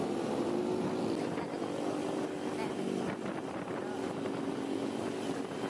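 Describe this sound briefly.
Honda ADV 160 scooter's single-cylinder engine running under way in traffic, its pitch rising and falling as the throttle changes, with road noise.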